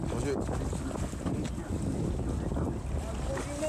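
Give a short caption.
Wind buffeting the microphone on a boat at sea, over a steady low rumble.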